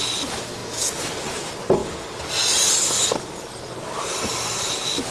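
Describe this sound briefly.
A metal bench plane taking light shavings along the edge of a red oak board: about three rasping strokes, with a few knocks as the plane is lifted and set back down.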